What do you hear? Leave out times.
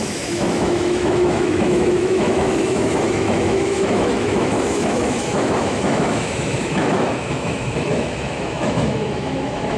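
Meitetsu 6500 series electric train, two sets coupled, moving out along the platform.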